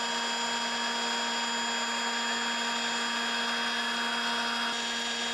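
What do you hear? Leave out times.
Electric motors of a 1:15-scale RC Bucher CityFant street sweeper running steadily, with a high motor whine over a rushing hiss as its brush and suction run.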